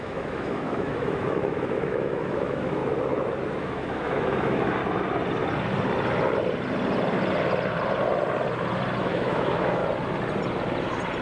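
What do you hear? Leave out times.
AgustaWestland AW101 Merlin helicopters flying in.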